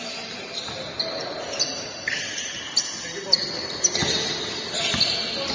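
Basketballs bouncing on a hardwood court in a large gym hall, with short high-pitched sneaker squeaks and players' voices. The hits come about every half second, with two heavier thuds near the end.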